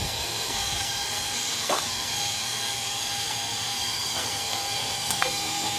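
Small electric blower fan on a homemade solar air heater running fast: a steady whir with a constant whine. A faint click about one and a half seconds in.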